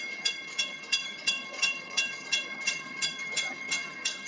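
Bridge warning bells on a tower beside the Michigan Avenue bascule bridge ringing in a rapid, even clang, about three strikes a second. Each strike leaves several ringing tones. The bells signal that the bridge leaf is raised.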